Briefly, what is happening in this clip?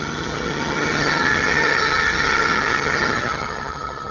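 ScotRail electric multiple unit passing through the station without stopping.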